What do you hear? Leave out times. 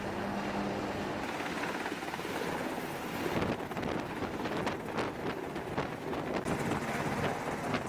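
Military helicopters running: a steady rotor and turbine drone.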